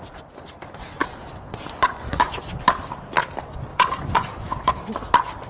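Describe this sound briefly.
Pickleball rally: paddles striking a plastic pickleball in sharp hits.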